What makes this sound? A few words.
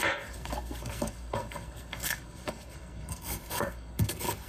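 knife chopping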